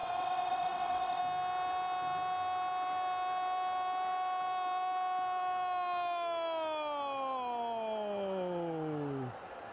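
A football commentator's drawn-out goal call: one long, high shout held on a steady pitch for about six seconds, then sliding down and breaking off about nine and a half seconds in, over faint crowd noise.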